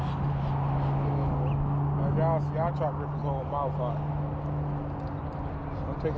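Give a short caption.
Wind buffeting the microphone in a continuous low rumble.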